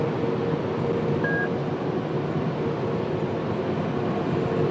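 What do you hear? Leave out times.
Fire engine driving at road speed, heard from inside the cab: a steady drone of engine and road noise with an even hum.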